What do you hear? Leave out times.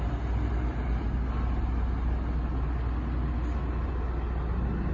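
Fire engine's engine running as the rig manoeuvres.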